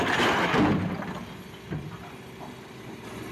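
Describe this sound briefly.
Diesel excavator engine running steadily while loading a tipper truck.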